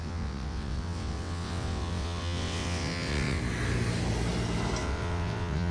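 Street traffic: passing vehicles' engines and tyre noise, growing slowly louder, with a vehicle's engine hum coming up strongly near the end.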